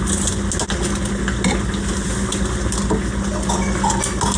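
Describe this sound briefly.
Kitchen knife cutting hot peppers held in the hand over a plastic container: scattered soft clicks and taps of the blade and pepper pieces.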